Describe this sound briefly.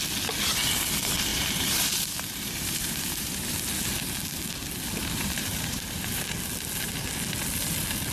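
Sirloin steak sizzling steadily as it sears in a frying pan on a gas camping stove, with a few light clicks and scrapes of a fork against the pan.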